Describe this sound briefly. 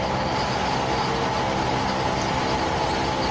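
Hot air rework station blowing at 400 degrees to reflow a replacement power IC onto a Galaxy S4 motherboard: a steady airflow hiss with a fan hum, and faint high chirps over it.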